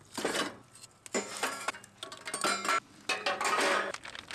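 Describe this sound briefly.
Metal clinking and clattering in several separate bursts: steel tongs knocking lumps of charcoal about in a steel box grill, and a wire grill grate set down on the grill.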